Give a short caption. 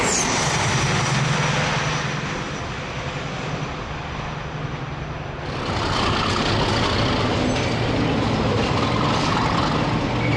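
Trains moving through a station: the steady running and rumble of rail vehicles.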